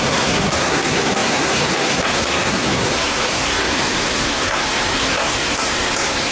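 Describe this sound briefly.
Steady rushing noise.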